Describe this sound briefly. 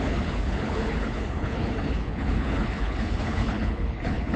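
R160 New York City subway train running past on an elevated track, a steady loud rumble of wheels on rail that slowly fades as the train pulls away into the distance.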